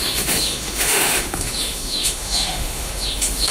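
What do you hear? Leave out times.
Kittens mewing.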